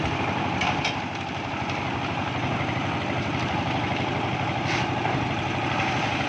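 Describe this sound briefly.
Concrete mixer running steadily, its motor and turning drum making a continuous mechanical drone.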